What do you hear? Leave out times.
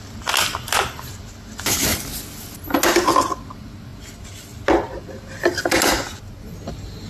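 Plastic clicks and knocks from the lid and parts of a Makita DCM501Z cordless coffee maker as they are opened and handled.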